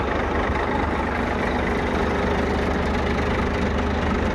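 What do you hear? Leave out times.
Scania P124 420 truck's diesel engine idling steadily.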